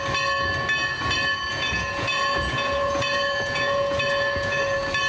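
Steam locomotive's bell ringing over and over, its strokes blending into a steady, multi-pitched ring above a noisy low rumble from the engine.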